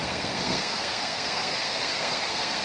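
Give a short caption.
Steady, loud rushing of a river in flood after heavy rain, its white water churning.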